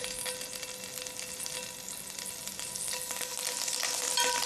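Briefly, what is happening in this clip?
Cubes of firm tofu sizzling and crackling in hot oil in a cast-iron skillet.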